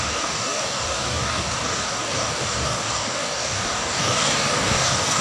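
Steady rushing noise of a waterfall's falling water heard from a distance, rising a little and growing brighter about three and a half seconds in.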